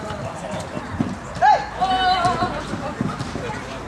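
Players' shouts on a futsal court: one loud, short call a little under two seconds in, followed at once by a longer held call, with a few thuds of play in between.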